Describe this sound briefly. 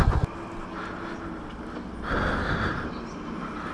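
Royal Enfield Hunter 350's single-cylinder engine running with an even exhaust beat while riding, heard from the saddle.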